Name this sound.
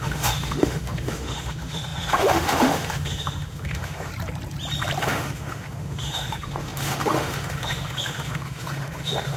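fish splashing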